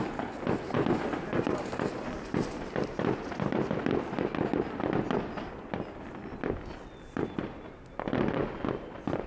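Aerial fireworks bursting in a rapid, irregular run of bangs that thins out about halfway through, with another quick cluster of bangs later on.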